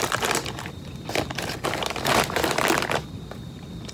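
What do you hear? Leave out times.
Doritos chip bag crinkling and rustling as a hand rummages inside it.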